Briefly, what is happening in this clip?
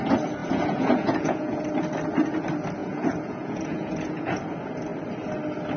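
JCB 3DX backhoe loader's diesel engine running with a steady hum.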